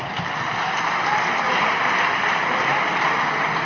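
Applause from the deputies in the chamber: many hands clapping together, building over the first second or so and then holding steady.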